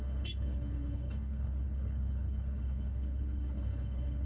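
Cat 309 excavator's diesel engine running steadily, heard from inside the cab, with a hydraulic whine that swells and fades as the machine works. A single short click about half a second in.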